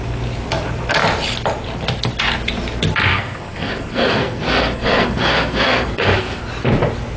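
Clicks and knocks of MDF and aluminum parts being handled. Then the router's Z-axis carriage is rolled on its ball bearings back and forth along an aluminum angle rail in a string of short runs, followed by a few single sharp knocks about a second apart.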